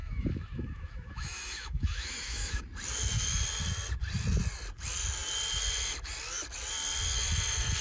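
Traxxas TRX-4 RC crawler's electric motor and drivetrain whining on snow tracks, cutting off and starting again several times as it is driven back and forth to claw itself free of deep wet snow.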